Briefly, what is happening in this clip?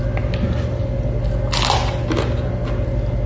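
Close-up eating sounds: a person chewing a mouthful of rice and curry.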